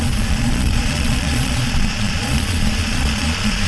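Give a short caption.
Toyota Starlet rally car's engine running hard at speed on a gravel stage.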